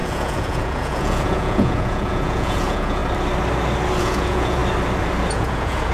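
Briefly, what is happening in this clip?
Semi truck's diesel engine running steadily, heard from inside the cab as the truck maneuvers.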